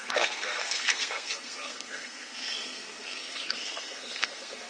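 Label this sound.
animal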